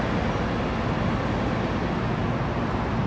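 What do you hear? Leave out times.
Amtrak stainless-steel passenger cars, among them the business car Pacific Cape, rolling past on the rails: a steady rumble of wheels and trucks.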